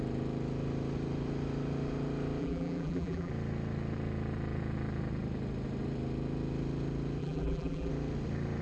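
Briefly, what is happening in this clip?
Motorcycle engine under way, pulling up through the gears.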